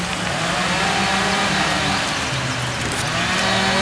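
A distant small engine, most likely a chainsaw, droning at a steady pitch that sags and recovers twice, as under load, over a steady rushing background.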